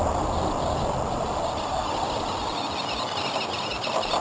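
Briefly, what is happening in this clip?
Axial AX10 rock crawler's electric motor and gearbox whining in repeated short bursts as it climbs over rocks, heard over a constant loud rushing noise.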